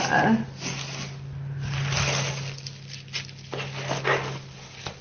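Paper packaging crinkling and rustling in irregular bursts as items are unwrapped by hand.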